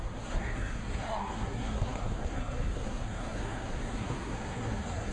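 Ocean surf surging over a rock ledge and pouring into a sea pool, a steady rushing wash of breaking water.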